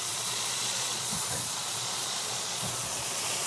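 Oyster mushroom steaks sizzling in oil in a hot cast iron skillet, pressed flat under a second cast iron skillet, giving a steady hiss of steam.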